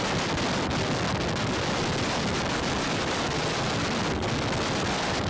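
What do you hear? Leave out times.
Motorcycle ridden at highway speed: loud, steady wind rush buffeting the microphone, with the engine and road noise blended underneath.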